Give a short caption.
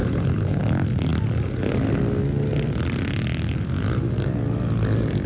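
Several pit bikes racing around a dirt track, their small engines revving up and falling back over and over, overlapping as they pass.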